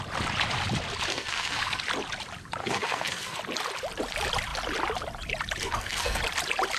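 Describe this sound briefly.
Water splashing and sloshing as a hooked ray thrashes in shallow water while being landed.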